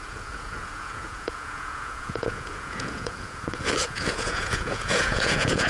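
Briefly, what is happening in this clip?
Riding noise of a bicycle on a concrete path, picked up by a camera mounted on the bike.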